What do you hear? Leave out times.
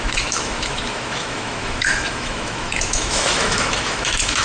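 A person chewing jokbal (braised pig's trotters) close to the microphone, with irregular small mouth clicks.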